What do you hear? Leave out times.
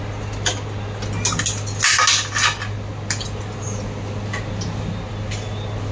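Scattered knocks and clatter of kitchenware and a refrigerator door being handled while more ice is fetched, over a steady low hum.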